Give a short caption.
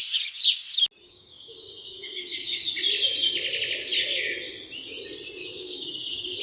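Background recording of many small birds chirping in a dense chorus.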